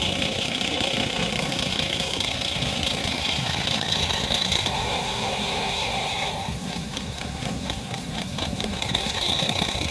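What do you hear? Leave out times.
Radio-controlled tipper truck driving over a sand track.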